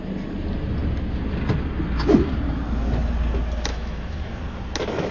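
Road noise from the open back of a moving pickup-truck taxi: steady low rumble of the engine and tyres with a rush of air, and a few sharp knocks or rattles through the middle.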